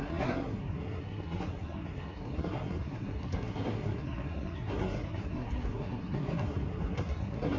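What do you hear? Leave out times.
JR Kyushu 813 series electric train running at speed.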